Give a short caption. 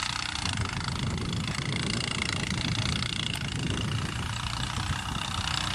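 Diesel locomotive of an approaching passenger train running steadily, a continuous engine drone.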